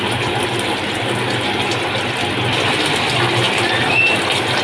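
Mustard-and-poppy-seed fish curry gravy bubbling at a steady boil in a kadai.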